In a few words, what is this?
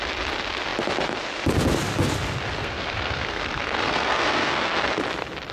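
fireworks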